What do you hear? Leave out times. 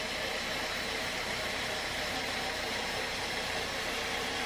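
Large band sawmill running steadily as its blade cuts lengthwise through a teak log, a constant rasping whine.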